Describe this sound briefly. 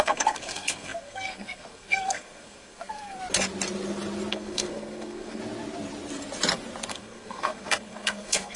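Small handling clicks.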